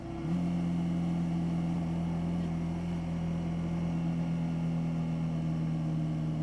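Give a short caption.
Suzuki Gixxer SF 250's single-cylinder engine pulling steadily under way, heard from the rider's seat.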